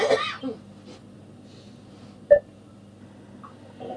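A short, loud cough at the start, then low room noise broken by a single sharp click about two and a half seconds in.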